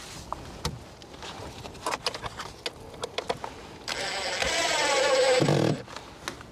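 Makita cordless drill-driver driving a self-tapping screw into a wooden roof batten: one motor run of nearly two seconds about three and a half seconds in, its pitch rising slightly, ending in a thump. Before it, small clicks and knocks of the tool and screws being handled.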